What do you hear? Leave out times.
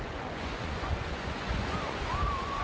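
Ocean surf: small waves breaking and washing up a sandy beach, with wind gusting on the microphone.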